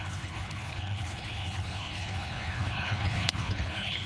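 Steady murmur of a ballpark crowd on a baseball broadcast, with one sharp pop about three and a half seconds in: a pitch smacking into the catcher's mitt.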